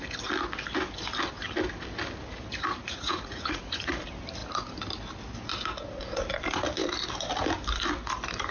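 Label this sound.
ice crunching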